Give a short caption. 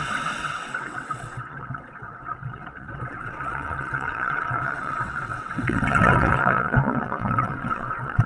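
Scuba diver breathing underwater through an open-circuit regulator.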